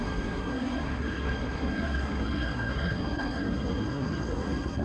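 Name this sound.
tram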